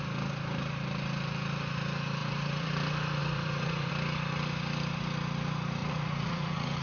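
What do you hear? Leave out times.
Engine of a Jansen RD-500 tracked mini dumper with hydrostatic drive, running steadily as the dumper travels.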